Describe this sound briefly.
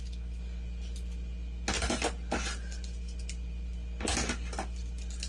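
Small hard plastic and glass items clicking and clattering as they are handled and set down on a tabletop: gel polish bottles and nail swatch sticks being lined up. The clicks come in a few short clusters.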